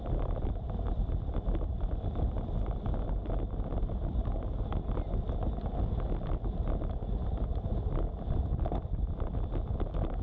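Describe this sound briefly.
Wind buffeting the microphone of an action camera mounted on a road bike riding at speed, mixed with tyres hissing on a wet road. Small ticks and knocks run through it.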